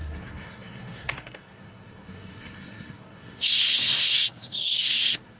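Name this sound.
noise burst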